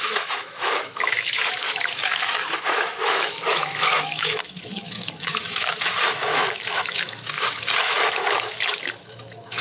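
Wet sand-cement block crushed and crumbled by hand over a basin of water: gritty crunching and crackling as the block breaks, with crumbs and sand falling and splashing into the water.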